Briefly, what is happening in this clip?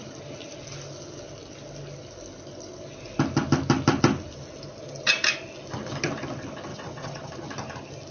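A wooden spoon stirring a thick tomato and mince sauce simmering in a non-stick frying pan, over a steady faint bubbling hiss.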